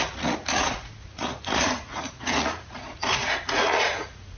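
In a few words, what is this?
bread knife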